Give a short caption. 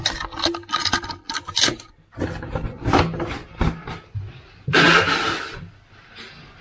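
Clicks and rustling as a sheet of paper towel is pulled off the roll and torn.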